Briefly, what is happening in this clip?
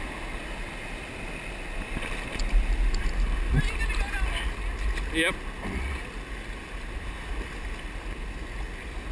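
Steady hiss of river water running over a rock shoal.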